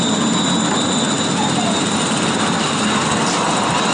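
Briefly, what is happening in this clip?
Electric passenger train standing at the platform, its equipment giving a steady hum with a thin, high whine over it.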